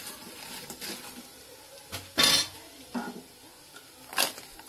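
Metal slotted spoon scraping and clinking against a stainless steel pan as fried paneer pieces are stirred and tossed into the masala. A few separate strokes, the loudest about halfway through and two more near the end.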